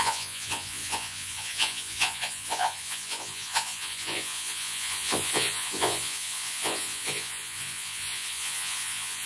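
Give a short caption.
Shallots frying in hot oil in a pan, sizzling steadily as they brown toward golden. A spatula scrapes and taps against the pan again and again as they are stirred.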